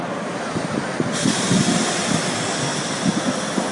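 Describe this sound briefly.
Steady traffic noise of a busy city intersection.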